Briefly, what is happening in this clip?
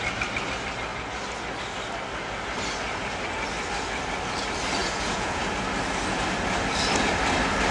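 GM G22 diesel locomotive running slowly on a shunting move, its engine growing louder as it approaches, with wheels clicking over the rails.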